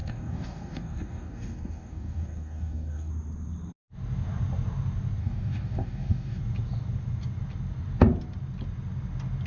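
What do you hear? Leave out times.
Hydraulic porta power pushing out the dented sheet-metal nose of a VW bus, with a few sharp metal knocks and pops, two of them louder, over a steady low hum.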